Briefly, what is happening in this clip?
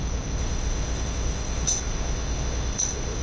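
Four faint, sharp computer mouse clicks over near-silent room tone.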